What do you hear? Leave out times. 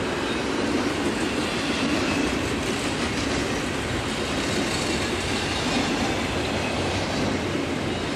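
Double-stack container well cars of a freight train rolling steadily past, a loud continuous rumble of steel wheels on rail.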